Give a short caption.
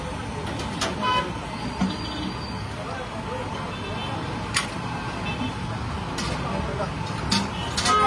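Busy street ambience: a steady traffic hum with a few horn toots and background voices. A few sharp metallic clanks, some briefly ringing, come from steel milk cans and the brass pot being handled.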